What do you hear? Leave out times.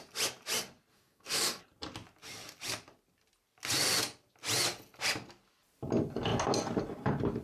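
An 18 V cordless drill-driver driving screws through a small wooden holder into an OSB wall in a string of short bursts.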